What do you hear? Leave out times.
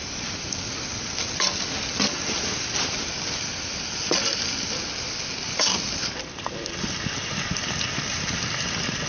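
Bacon sizzling in a frying pan over a wood campfire.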